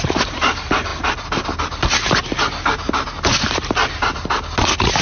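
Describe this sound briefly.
Dog panting quickly and hard, with a few sharp knocks.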